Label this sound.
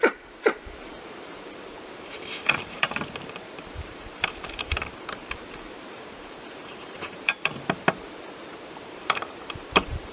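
animal call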